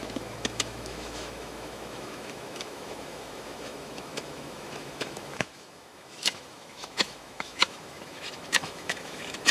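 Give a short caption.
Fixed-blade knife shaving a wooden stick.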